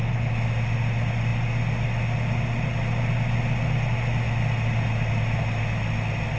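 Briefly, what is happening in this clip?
Microlight trike's pusher engine and propeller droning steadily in flight, with wind noise.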